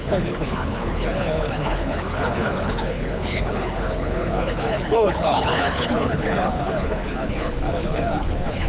Perugia, Italy - restorants of corso vannucci
outdoor restorant with people eating and walking around, shops, turists.
22 May, 18:12